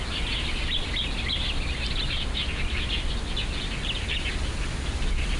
Zhiben, Taitung City - Birds singing
Traffic Sound, Birds singing, Sparrow, Binaural recordings, Zoom H4n+ Soundman OKM II ( SoundMap20140117- 5)
Taitung County, Taiwan, 17 January 2014